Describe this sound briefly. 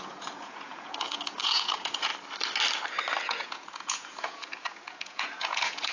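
Small scissors snipping through a stiff clear plastic blister pack, and the plastic crinkling and crackling as it is worked open and handled.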